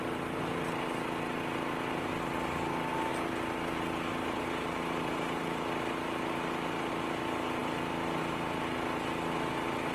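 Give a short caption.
A U-Mount leaf blower on the front of a John Deere 1025R compact tractor, running at a steady speed along with the tractor's engine: a continuous, unchanging engine drone.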